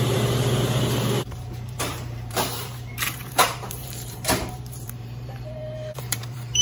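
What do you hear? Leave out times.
Shop interior ambience.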